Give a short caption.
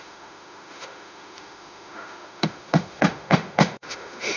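Hammer driving roofing nails through felt shingle tiles into the roof.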